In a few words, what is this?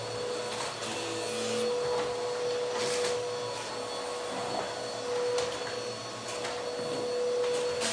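vacuum cleaner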